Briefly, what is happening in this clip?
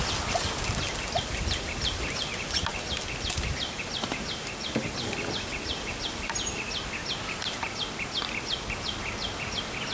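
Roadside forest ambience of birds calling.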